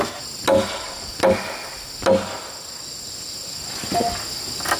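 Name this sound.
machete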